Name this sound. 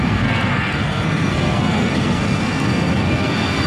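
jet engine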